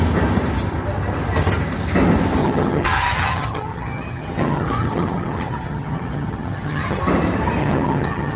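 Automatic paint roller frame assembling machine running: a steady hum with clacks from its pneumatic clamps and slides, and a loud hiss of air about two and a half seconds in. The sound cuts off suddenly near the end.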